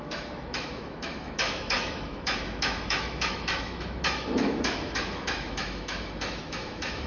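Automatic edge banding machine running: a steady motor hum with sharp mechanical clacks repeating about three times a second.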